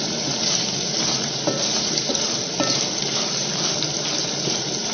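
Small dried omena fish sizzling in hot oil in a metal pot as they are stirred with a wooden spoon: a steady frying hiss with a few faint scrapes and crackles. The water in the fish is cooking out in the oil as they fry toward crunchy.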